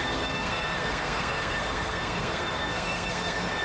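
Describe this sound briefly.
Steady rushing background noise with faint, thin high-pitched tones that come and go.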